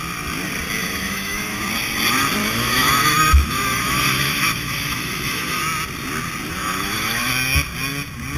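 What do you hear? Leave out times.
KTM 150 SX two-stroke motocross engine running at an uneven idle, its pitch wavering up and down, while the bike lies on its side and is hauled upright. Sharp knocks from handling the downed bike come a few times.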